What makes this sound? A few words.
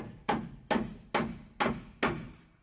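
hammer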